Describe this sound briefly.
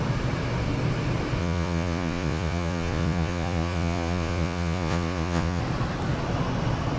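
Ruud Achiever furnace blower running: a steady low hum under a rush of air, with a few light clicks.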